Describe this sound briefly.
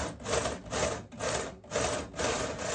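Handheld electric drill boring a hole in the top panel of a slot machine cabinet.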